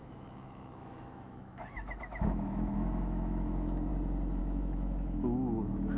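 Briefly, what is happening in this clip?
Kawasaki H2R's supercharged inline-four being started.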